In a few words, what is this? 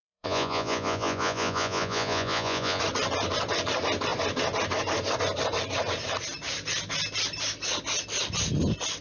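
hand filing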